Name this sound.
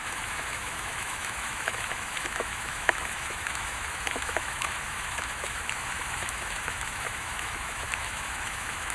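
rain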